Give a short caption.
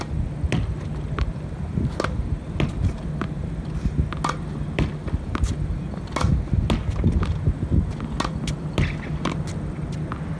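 Tennis ball hit repeatedly against a practice backboard.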